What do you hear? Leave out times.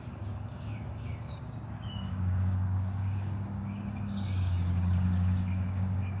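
Outdoor garden ambience.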